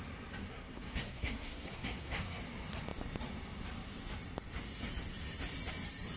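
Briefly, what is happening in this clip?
Freight train wagons rolling past, wheels rumbling over the rails with scattered clicks from the rail joints.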